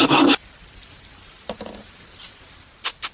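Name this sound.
hand saw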